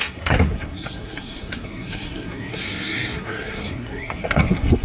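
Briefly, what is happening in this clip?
Home cable pulley machine worked through single-arm lat pulldown reps: the cable whirs over the pulleys with each pull.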